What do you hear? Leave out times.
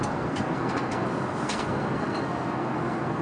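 Steady cabin noise of an airliner in flight, an even rush of engine and airflow noise, with faint light clicks scattered through it.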